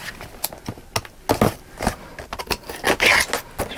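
Utility knife cutting through packing tape and cardboard along the edge of a shipping box: a run of irregular scratchy cuts and clicks, louder about one and a half seconds in and again about three seconds in.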